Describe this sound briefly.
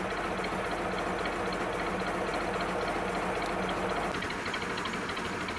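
Narrowboat's inboard engine running steadily at low cruising revs, a regular mechanical chug.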